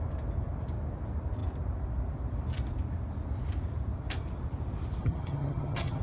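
Outdoor ambience dominated by a fluctuating low rumble of wind buffeting the microphone, with a few scattered light clicks and a single thump about five seconds in.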